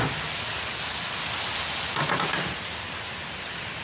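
Knocking on a wooden gate: one sharp knock at the start, then a quick run of about four knocks a little over two seconds in, over a steady hiss.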